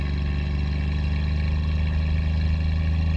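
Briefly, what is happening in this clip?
1937 Studebaker Coupe Express's straight-six engine idling steadily.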